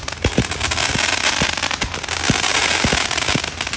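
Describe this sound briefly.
Fireworks going off: many sharp bangs and crackles in quick, irregular succession, with a dense crackling hiss between the louder reports.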